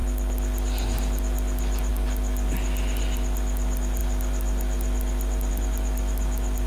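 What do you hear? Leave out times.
Steady low electrical hum with a few faint steady tones above it: mains hum picked up by the recording setup.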